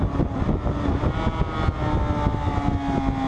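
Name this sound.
motorcycle engine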